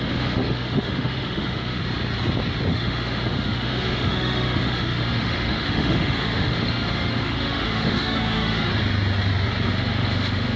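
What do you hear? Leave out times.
Kymco MXU 500 quad's single-cylinder four-stroke engine running steadily under way on a dirt track.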